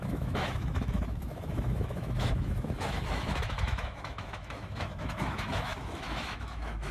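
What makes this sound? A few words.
vehicle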